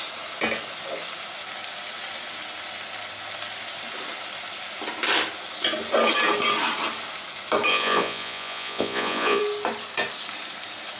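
Ginger-garlic paste and browned onions sizzling steadily in hot oil in a metal pot, the raw paste being fried off. A metal spoon scrapes and clinks against the pot in bouts of stirring about halfway through and again near the end.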